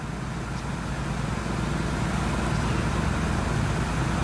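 Diesel engine of a Komatsu PC200 long-reach excavator running steadily with a low hum, getting louder about one and a half seconds in.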